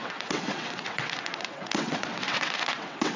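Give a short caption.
Fireworks display.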